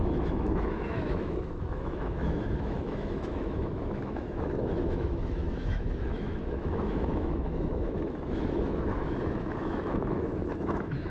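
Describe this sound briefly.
Onewheel ridden fast down a dirt trail: a steady rushing noise of wind on the microphone and the board's single tyre rolling over dirt and gravel.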